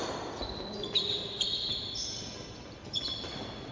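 Players' shoes squeaking on a hard indoor court during a futsal game: several short, high squeaks, one after another, in a large echoing sports hall.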